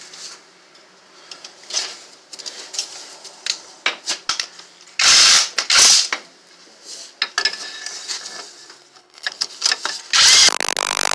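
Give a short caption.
Scattered metallic clinks and clanks of hand tools and metal parts during a car's CV axle installation.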